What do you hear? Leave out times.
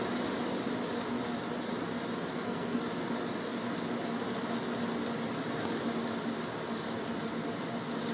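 Cabin noise of a moving bus: a steady engine drone with a constant low hum under a continuous rumble of tyres and body rattle.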